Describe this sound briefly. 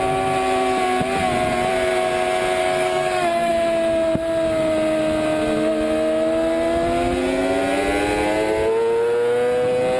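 Sport motorcycle engine running hard at high revs, heard from the rider's seat.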